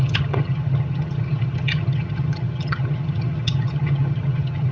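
Wet mouth smacks and small clicks of someone eating soft peanut butter off a spoon, a few scattered ones over several seconds, over a steady low electrical hum.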